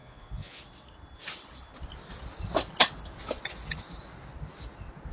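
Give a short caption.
Scattered small clicks and knocks from hands handling a braided leather cord and antler beads at a metal bench vise.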